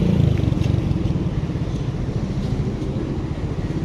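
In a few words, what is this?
engine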